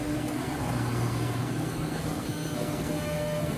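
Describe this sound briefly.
Woodmaster WM-1500-3CNC three-head mortising machine running, its spindles cutting mortises into pine boards: a steady machine whine and hum, with a lower tone coming and going.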